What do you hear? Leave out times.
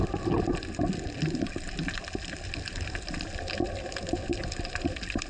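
Underwater sound picked up by a camera in its housing: water gurgling and bubbling around it.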